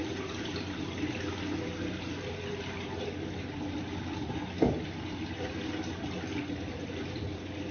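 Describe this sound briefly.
Bathroom sink tap running steadily, water splashing into the basin. Three brief knocks break in.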